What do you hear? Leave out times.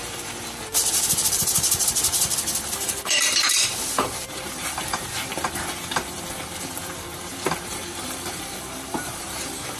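Wooden spatula stirring Maggi noodles in a nonstick frying pan, knocking and scraping against the pan.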